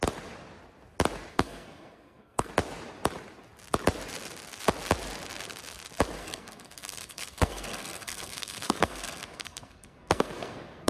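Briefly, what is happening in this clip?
40-shot, 25 mm XPLODE Z-Generation firework battery firing. Its brocade-crown shells launch and burst one after another in a long run of sharp bangs.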